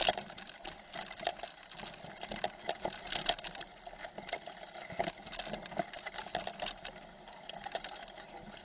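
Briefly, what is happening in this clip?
Bicycle rolling over a rough, rutted dirt track, rattling and clicking unevenly as the tyres hit bumps and stones, with louder knocks now and then.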